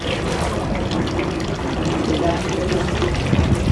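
Water pouring from a bamboo spout into the stone basin of a Shinto shrine purification fountain, with water poured from bamboo ladles over visitors' hands; a steady splashing.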